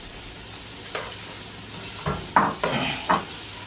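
Vegetables sizzling as they stir-fry in a hot oiled nonstick pan. A spatula scrapes and knocks against the pan once about a second in, then several times in quick succession in the second half, as the vegetables are tossed.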